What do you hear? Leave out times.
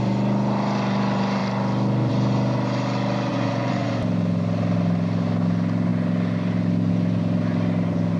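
Buick V8 engine of the McLean monowheel running at a steady speed.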